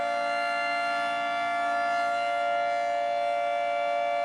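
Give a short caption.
Outdoor tornado warning sirens sounding a loud, steady tone that holds its pitch without rising or falling.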